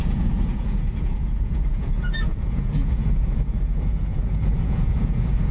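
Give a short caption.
Small goods vehicle's engine running as it is driven slowly along the road, a steady low rumble heard from the driver's seat.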